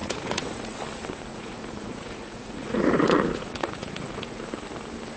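Cats purring softly while two kittens nurse from their mother, with a brief louder sound about three seconds in and a few faint clicks.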